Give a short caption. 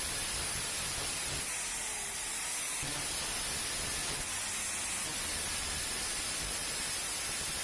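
Electric angle grinder with a cutting disc slicing through a small metal part from a Honda CB150R cylinder head: a loud, steady grinding hiss.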